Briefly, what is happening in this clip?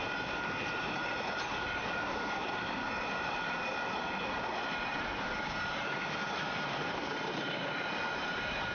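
Container wagons of a freight train rolling past over a level crossing, a steady dense rattle of wheels on rail.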